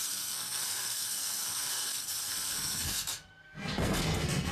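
A power tool working the steel tube kart frame: a steady hissing grind for about four seconds that cuts off, then a louder, rougher burst near the end.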